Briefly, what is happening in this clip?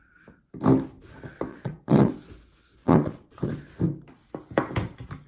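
Diablo reciprocating-saw blade, clamped in the locking pliers of a Leatherman Crunch multitool, drawn back and forth across a wooden tongue-and-groove board by hand.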